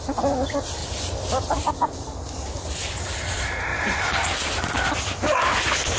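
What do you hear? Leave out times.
Hens clucking softly in short calls while they peck and scratch at food in dry straw.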